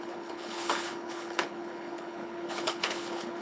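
Handling noises at a workbench: a few sharp clicks and knocks, one about half a second in and a quick cluster in the last second, with light crinkling of bubble wrap, over a steady low hum.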